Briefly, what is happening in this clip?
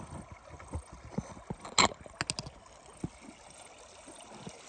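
Plastic snuffer bottle sucking water and fine gold out of a plastic gold pan.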